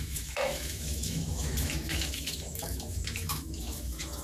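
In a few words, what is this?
shower water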